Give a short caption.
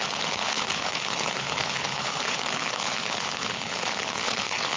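Heavy rain falling steadily, with many separate drop hits.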